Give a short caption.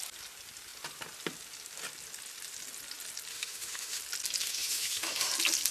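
Hot frying oil sizzling around pan-fried small bluefish and horse mackerel, with frequent short clinks and scrapes of a metal utensil against the pan and a steel tray as the fish are moved.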